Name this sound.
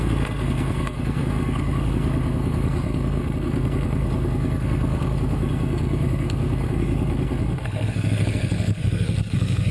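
motorcycle engine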